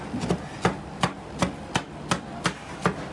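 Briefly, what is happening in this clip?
Metal spatulas chopping Oreo cookies on the steel cold plate of a rolled-ice-cream machine.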